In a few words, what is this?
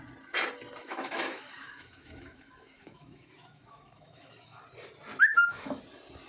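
frying pan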